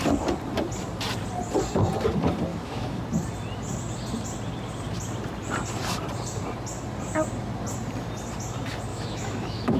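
Short knocks of a dog's paws and a bouncing ball on a wooden deck, near the start and again near the end, over a steady outdoor background with faint birds chirping.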